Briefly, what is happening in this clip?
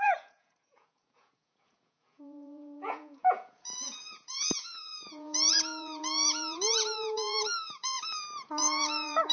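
A husky singing: a fast run of high-pitched squeaky yelps and whines, going over into wavering, gliding howls in the later part.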